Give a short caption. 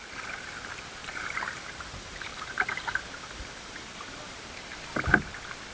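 Water lapping and trickling against a kayak's hull as it is paddled, with many small splashes and drips.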